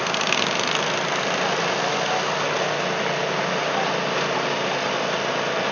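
Engines of a garden tractor and the pulling sled's farm tractor running steadily at low speed, with a brief hiss about half a second in.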